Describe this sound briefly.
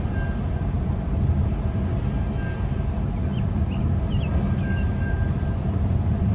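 Southbound intermodal freight train rolling past, a steady low rumble of wheels on rail with no break or change.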